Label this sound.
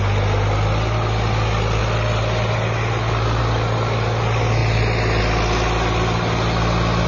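tractor engine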